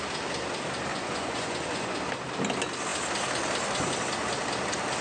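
2018 Ford F-150 engine idling under the open hood with a fast, even ticking noise, plus a few light clicks a little after halfway. It is the engine noise the truck was sold with, not cured by an engine flush and Ceratec treatment; the owner can't locate it and has heard it could be loose intake manifold flaps.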